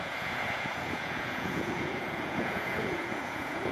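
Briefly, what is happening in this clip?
Airbus A319 airliner with IAE V2500 turbofans landing and rolling out on the runway.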